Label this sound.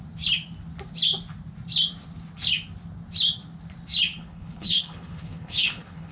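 bird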